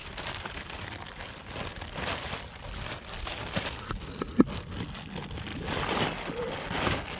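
Plastic bag and bubble wrap crinkling and rustling in irregular bursts as an alternator is unwrapped by hand, with one sharp snap a little under four and a half seconds in.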